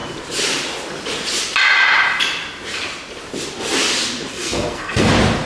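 Sword-and-staff sparring on a wooden floor: swishes and shuffling steps, a sharp strike with a brief ringing about one and a half seconds in, and a heavy thump of a stamped step about five seconds in.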